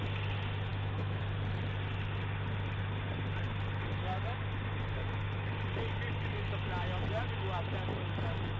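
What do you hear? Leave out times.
Light aircraft's engine and propeller running steadily, heard from inside the cabin with the door open, a constant low hum under a noisy rush.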